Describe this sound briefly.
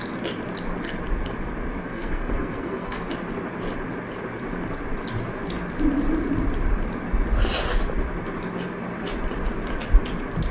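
A hand squeezing and mixing watery pakhala bhaat (rice soaked in water) in a glass bowl: wet squishing with water dripping back into the bowl.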